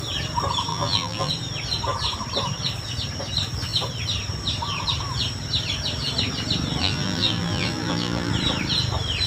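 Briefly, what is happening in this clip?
Outdoor bird sounds: fast, repeated high chirps throughout and clucking fowl, over a steady high-pitched tone and a low hum.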